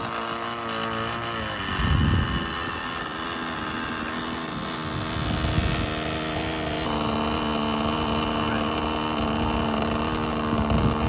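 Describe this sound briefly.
OS Engines 15LA two-stroke glow engine on a model airplane, spun over by an electric starter on the spinner.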